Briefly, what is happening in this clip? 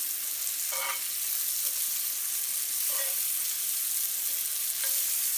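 Sliced mushrooms sizzling in butter in a cast iron skillet: a steady frying hiss.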